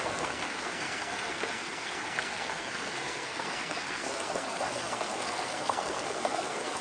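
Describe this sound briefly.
Small forest creek running, a steady rush and trickle of water.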